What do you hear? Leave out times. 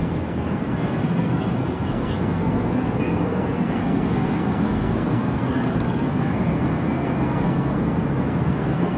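Busy city street traffic: a steady wash of passing cars and tyre noise.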